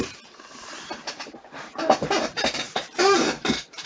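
Rustling and crinkling of trading-card pack wrappers and box packaging being handled and torn open, in irregular bursts. A short throaty vocal sound comes a little past the middle.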